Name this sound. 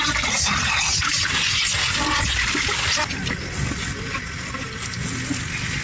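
water splashing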